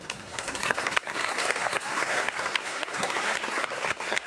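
Audience applauding: many hands clapping, swelling over the first second and then holding steady.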